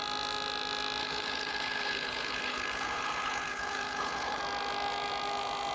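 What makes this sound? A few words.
model train motor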